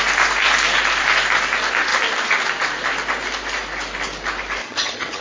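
Audience applauding, dense at first, then thinning to a few scattered claps that stop near the end.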